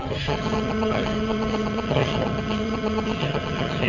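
A steady electrical hum: a constant buzzing tone with a low drone beneath it, unchanging throughout.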